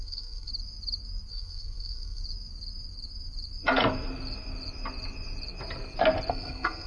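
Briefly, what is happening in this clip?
Crickets chirping steadily.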